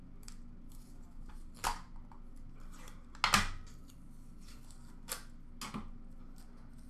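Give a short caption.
Hands unwrapping and opening a sealed hockey trading-card box: irregular crinkles, clicks and light taps of wrapper and cardboard being handled, with a few louder knocks along the way.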